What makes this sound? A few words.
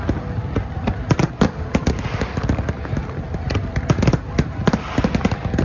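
fireworks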